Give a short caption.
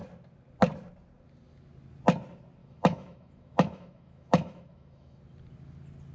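Hammer blows on a wooden board braced against a plastic snap-jacket piling sleeve, knocking the jacket down onto the piling.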